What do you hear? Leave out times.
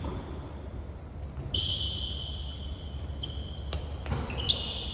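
A basketball bounces on a hardwood gym floor.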